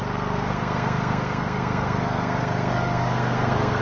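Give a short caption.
Riding mower's Briggs & Stratton single-cylinder engine running steadily after starting, now that a bad battery-positive connection has been fixed.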